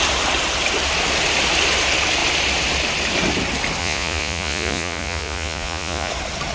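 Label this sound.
waves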